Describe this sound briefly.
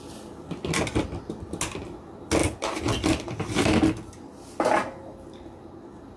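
Burlap petals and plastic zip ties being handled with rustles and knocks.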